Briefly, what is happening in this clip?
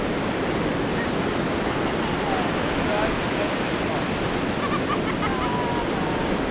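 Ocean surf washing steadily onto a sand beach.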